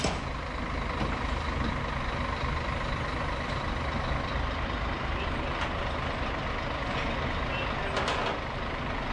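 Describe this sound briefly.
Truck-mounted loader crane running steadily, its truck engine's low noise overlaid by a faint steady whine while it holds a large figure on the hook.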